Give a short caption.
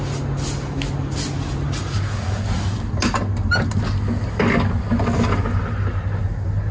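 A capsule-hotel capsule's roll-down privacy screen being pulled down over the entrance.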